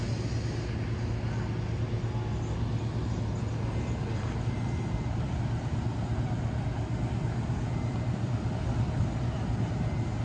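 Steady low hum of a mill plant's running machinery, even and unbroken.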